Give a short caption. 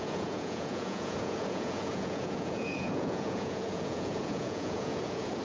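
Ferrovie Appulo Lucane narrow-gauge (950 mm) train running steadily along the line.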